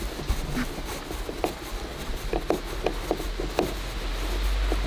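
Scattered light taps and knocks of hand work, over a low steady hum that swells near the end.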